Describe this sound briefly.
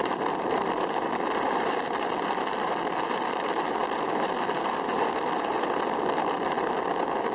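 Steady rushing noise of skis sliding over packed snow, mixed with wind buffeting the microphone during a downhill run.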